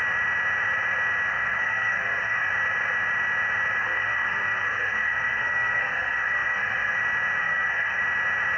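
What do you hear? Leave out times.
Steady hiss with a constant high tone and no voices: open radio channel noise in the gap between police radio transmissions.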